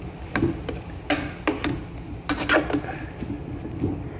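Metal cooking spoon clinking and scraping against the side of a metal pot while stirring beans and vegetables: a handful of sharp, irregular clinks, with a quick cluster about two and a half seconds in.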